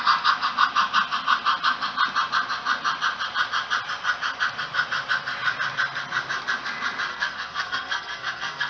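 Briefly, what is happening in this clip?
HO-scale model train running along the layout track.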